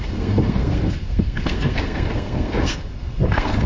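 Forbidden Dreadnought mullet mountain bike rolling fast down a dirt trail: a steady rumble of knobby tyres on dirt, broken by irregular knocks and rattles from the bike over bumps and roots.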